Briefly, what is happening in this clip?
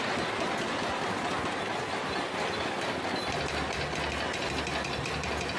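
Several excavator-mounted hydraulic breakers hammering concrete in rapid, repeated blows, over the steady running of the excavators' engines.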